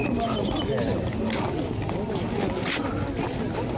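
Voices of people talking in the background, with footsteps scuffing on stone paving.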